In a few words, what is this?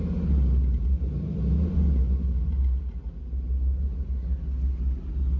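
truck engine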